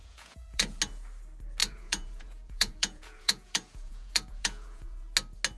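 Hand socket ratchet working the nuts on a wheel spacer: sharp metallic clicks, mostly in pairs, about one pair a second.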